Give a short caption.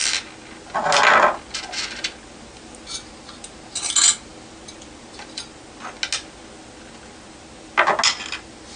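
Scattered light metallic clicks, clinks and taps.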